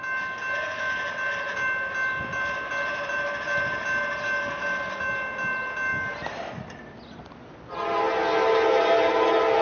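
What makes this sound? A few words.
train horn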